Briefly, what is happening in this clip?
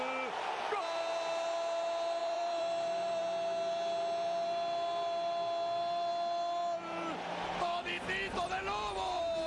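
Spanish-language football commentator's drawn-out goal cry.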